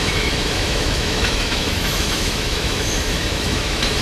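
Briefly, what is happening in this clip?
A CSX coal train of hopper cars rolling past at speed, a steady loud rumble and rattle of steel wheels on rail.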